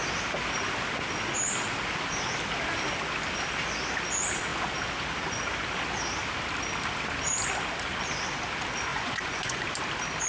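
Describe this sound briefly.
Hands rubbing and squeezing seasoning into a raw whole chicken.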